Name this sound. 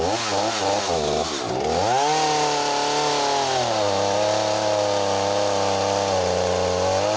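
chainsaw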